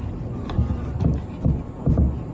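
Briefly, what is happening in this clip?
Hands weaving T-shirt yarn strips on a wooden nail-frame loom: fabric rubbing and soft knocks against the frame at irregular moments.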